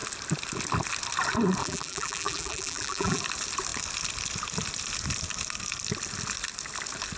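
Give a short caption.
Water rushing and gurgling around a camera recording underwater, with scattered clicks.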